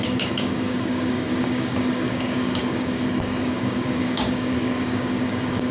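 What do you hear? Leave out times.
A few scattered sharp clinks and taps of a metal spatula against a wok and a glass serving plate as cooked food is dished out, over a steady low hum.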